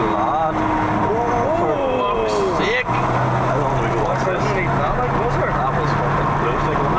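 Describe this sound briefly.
Inside a Mk4 Volkswagen Golf GTI at high speed, about 110 mph: a steady engine drone with heavy wind and road noise.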